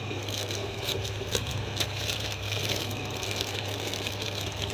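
Thin clear plastic sleeve crinkling and rustling as it is handled, with scattered small crackles and clicks.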